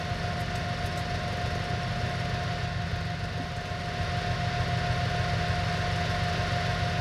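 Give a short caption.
A farm machine's engine drones steadily.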